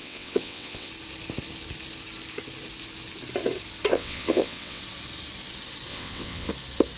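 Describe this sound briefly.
Chopped onions, garlic and tomatoes sizzling in a metal pot while a slotted metal spatula stirs them, scraping and clicking against the pot in quick runs.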